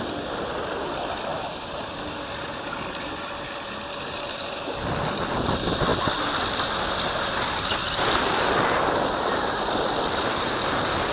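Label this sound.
mountainboard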